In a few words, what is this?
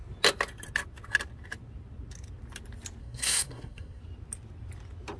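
power tool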